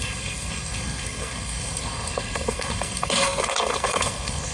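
Shallow muddy water and silt worked with a plastic basket, under a steady low rumble, with a short burst of several sharp, pitched, nasal calls a little past halfway, the loudest sound here.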